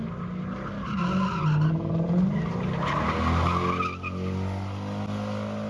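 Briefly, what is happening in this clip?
A car doing donuts.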